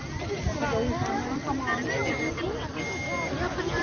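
Indistinct chatter of several people talking at once, with an uneven low rumble of wind buffeting the microphone.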